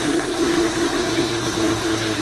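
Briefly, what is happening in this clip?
Brushless motors and 5-inch propellers of an FPV quadcopter, heard from the onboard camera.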